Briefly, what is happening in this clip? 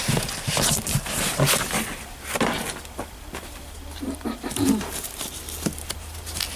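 Cardboard vinyl record jackets being flipped through in a plastic bin.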